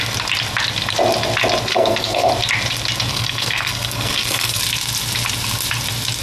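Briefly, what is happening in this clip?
Battered chicken pieces frying in hot oil in a pot.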